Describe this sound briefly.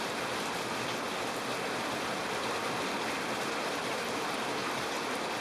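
Heavy rain pouring steadily onto garden plants and a water-covered concrete path: a dense, even hiss.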